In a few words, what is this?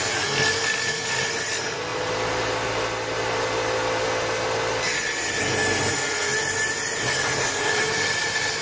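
table saw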